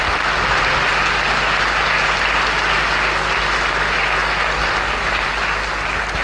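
Audience applauding steadily, easing off a little toward the end, with a low steady hum underneath.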